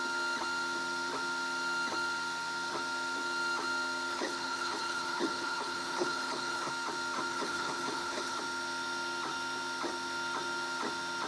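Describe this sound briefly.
Renkforce RF100 3D printer printing PLA: its stepper motors whine in pitched tones that change with each head move, over a steady fan tone.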